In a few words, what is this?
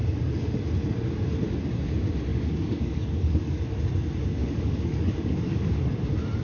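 train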